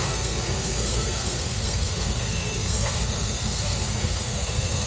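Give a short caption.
A steam locomotive standing at rest, hissing steam steadily over a low rumble.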